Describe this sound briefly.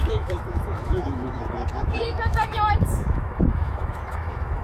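Speech: a raffle number called out ("5-8!") among people talking, over a steady low rumble.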